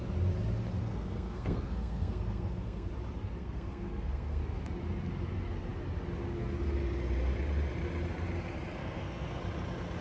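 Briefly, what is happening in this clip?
Motor vehicle engine running steadily under road noise, a continuous low rumble.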